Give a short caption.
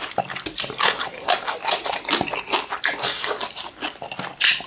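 Close-miked wet chewing of a full mouthful of curry ramen, with quick, continuous mouth clicks.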